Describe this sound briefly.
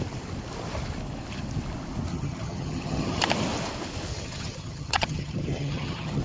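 Small surf waves washing up and running back over a sandy shore, with wind buffeting the microphone.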